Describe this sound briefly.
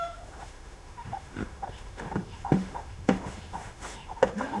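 A flock of domestic chickens clucking and squawking as they crowd in to be fed.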